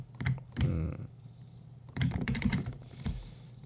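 Computer keyboard and mouse clicks: irregular quick taps, bunched in the first second and again around the middle.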